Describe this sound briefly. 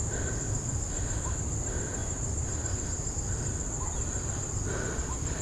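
Steady high-pitched drone of insects in the forest, over a low rumble.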